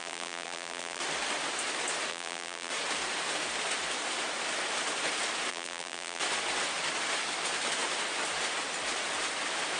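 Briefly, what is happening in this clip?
Steady rain falling on surfaces: an even, unbroken hiss with no pauses or changes.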